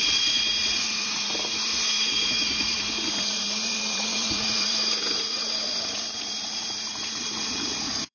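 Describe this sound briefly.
Power drill with a paddle mixer running steadily at speed, stirring a thick slurry of floor-leveling cement in a plastic bucket, with a high motor whine.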